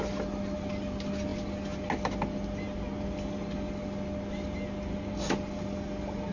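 Hands handling the head of a diode laser engraver, giving two sharp clicks, one about one and a half seconds in and a louder one near the end, over a steady low hum.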